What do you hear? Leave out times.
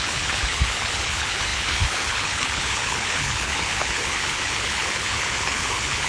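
Rows of fountain jets splashing into an ornamental pool.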